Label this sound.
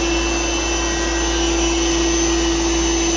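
water pump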